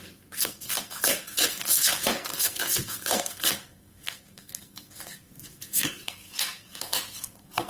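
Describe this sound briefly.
Tarot deck shuffled by hand.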